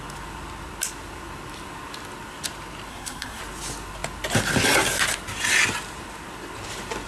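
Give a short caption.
Unpacking noises from a Sony a5100 mirrorless camera and its packaging: scattered sharp clicks and knocks as the camera is handled and set down, with spells of rustling.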